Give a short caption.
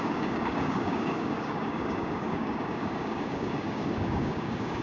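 Korail Line 4 electric multiple unit running past on the track.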